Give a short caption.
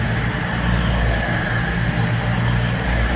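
A CrossCountry Class 220 Voyager diesel-electric multiple unit running through the station without stopping.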